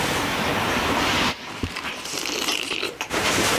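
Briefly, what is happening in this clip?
Rustling and handling noise, scraping and crinkling, broken by several abrupt cuts.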